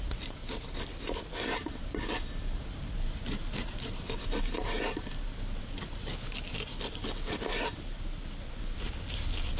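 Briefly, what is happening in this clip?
Large chef's knife cutting the tough rind off a whole pineapple, in bursts of rasping, scraping strokes.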